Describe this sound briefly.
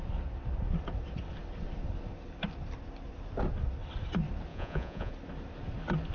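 Low wind rumble on the microphone of a handheld camera.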